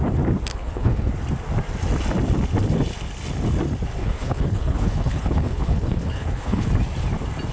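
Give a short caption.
Wind buffeting the microphone beside open water.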